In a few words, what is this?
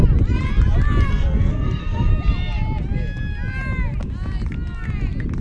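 softball bat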